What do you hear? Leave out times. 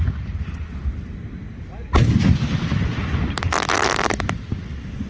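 Aerial firework shells going off.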